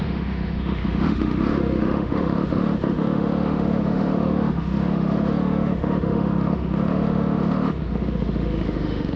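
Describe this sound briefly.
Motocross bike's engine under load, heard from the bike itself.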